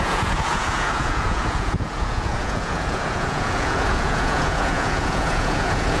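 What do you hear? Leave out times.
Loud, steady rush of wind and road noise from a car driving at highway speed, with wind buffeting the microphone.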